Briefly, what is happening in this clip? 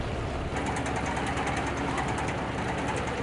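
Fishing boat's engine running steadily with a low hum.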